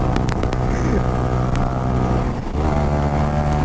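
Sport motorcycle engine running at steady revs at road speed, heard from the rider's seat. About two and a half seconds in the note breaks briefly, then settles again at a different pitch.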